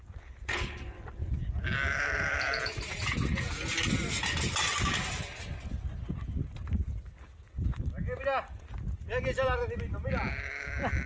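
Young lambs bleating a few times while being carried, over a low rumble, with a loud burst of rustling noise about halfway through.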